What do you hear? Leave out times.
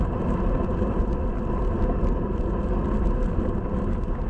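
Steady rush of wind and road noise on a bicycle-mounted Cycliq Fly12 camera's microphone as a road bike races along at speed, heavy in the low end with a faint steady hum over it.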